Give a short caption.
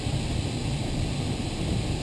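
Steady rush of airflow over the canopy of an LS8-18 glider in flight, heard from inside the cockpit as it comes in low to land.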